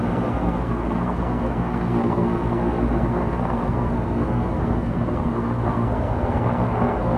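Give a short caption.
Large twin-turbine Mil Mi-8-type helicopter hovering low as it comes in to land.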